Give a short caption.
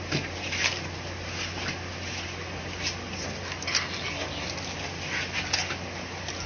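A foil-wrapped block of cheddar cheese being unwrapped by hand: short, scattered crinkles and rustles of the foil over a low steady hum.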